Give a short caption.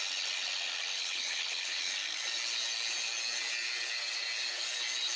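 Angle grinder with a grinding wheel grinding the steel stub of a concrete-filled Lally column down flush with the concrete floor. A steady, harsh grinding hiss runs over the motor's whine.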